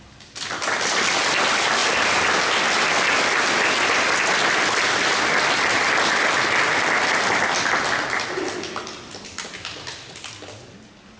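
Audience applauding: the applause breaks out about half a second in, holds steady and full, then thins into scattered claps and dies away near the end.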